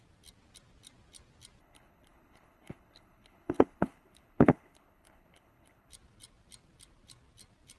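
Steady clock ticking, about three ticks a second, with three soft thuds about halfway through.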